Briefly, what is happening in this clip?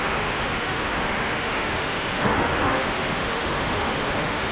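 Loud, steady rush of wind over the onboard camera of an electric RC warbird in flight, with the faint whine of its brushless motor and propeller coming and going. There are a few brief surges as the plane manoeuvres.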